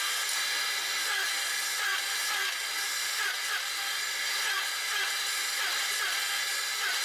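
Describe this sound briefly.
Forging press running with a steady, loud mechanical whir as it squeezes a red-hot blade blank.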